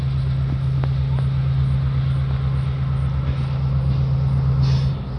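Diesel locomotive engine, the 16-cylinder EMD of a GP38, running steadily with a deep hum over a low throb. The sound drops away suddenly near the end.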